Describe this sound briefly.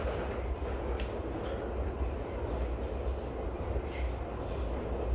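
Underground train running, heard from inside the carriage: a loud, steady rumble and rattle with a few knocks.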